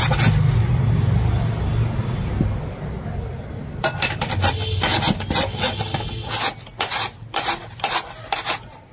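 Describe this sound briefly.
Peeled potato grated on a flat stainless-steel grater: quick repeated rasping strokes.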